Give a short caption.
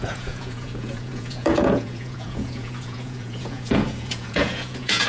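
A glass aquarium lid and a wooden board knocked and set down on tank tops, giving a series of sharp knocks and clatters.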